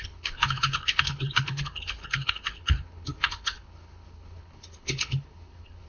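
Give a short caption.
Typing on a computer keyboard: irregular key clicks.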